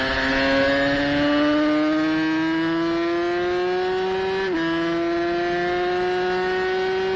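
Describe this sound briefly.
350 cc racing motorcycle engine heard from on board at high revs.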